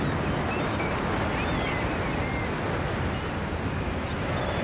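Steady seaside ambience: an even wash of water and wind, with a few faint high bird chirps about one and a half to two seconds in.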